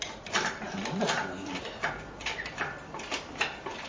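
Hydraulic engine hoist being worked by hand at its pump handle: a run of irregular metallic clicks and clanks, several a second.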